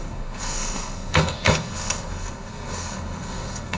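Two sharp clicks about a third of a second apart, with a couple of faint ticks near the end: key presses on a computer keyboard, advancing presentation slides.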